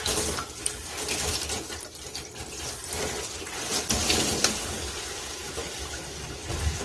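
Water running from a tap into a sink, with scattered light knocks. It stops suddenly just before the end.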